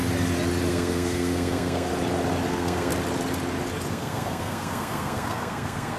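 Police escort motorcycles riding past at steady engine revs, their hum fading away about three to four seconds in, leaving general street traffic noise.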